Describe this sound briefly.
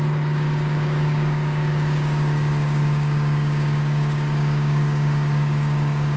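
Circular sawmill running steadily, its engine and big spinning blade giving a loud, even drone while the blade saws a board off a poplar log.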